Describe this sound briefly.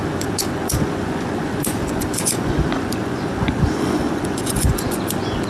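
Lock pick working the pin-tumbler cylinder of a Blossom 50 mm padlock: small, irregular metallic clicks and light scrapes as the pick moves against the pins.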